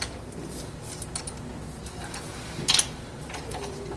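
Light metallic clicks of a spark plug socket and extension being worked in the spark plug well, with one louder short clatter about three seconds in.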